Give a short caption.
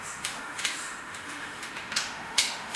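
Small sharp clicks and taps of hand tools and tiny parts on a repair mat during the disassembly of an iPad mini 4, about ten at an irregular pace, over a steady faint hum.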